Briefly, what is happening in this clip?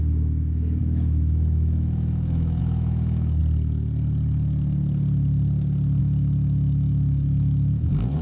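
Honda Stream RSZ engine running through a custom stainless steel downpipe and full stainless exhaust.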